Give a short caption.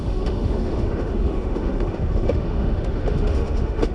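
Recumbent trike rolling along a paved bike path, heard through a camera mounted on the trike: a steady rumble of tyres and frame with frequent small clicks and rattles.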